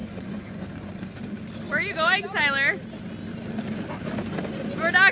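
Hard plastic wheels of a toy ride-on car rolling over asphalt as it is towed along, a steady rolling noise. A high-pitched voice calls out about one and a half seconds in and again near the end.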